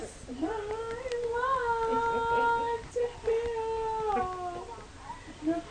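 A female voice singing horribly in a high register: long held notes that waver and slide down in pitch, the words hard to make out.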